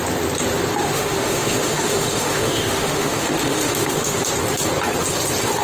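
Malpua batter frying in a little hot oil on a non-stick tawa, a steady sizzle. Light clicks of a spatula and steel tongs against the pan come more often in the second half.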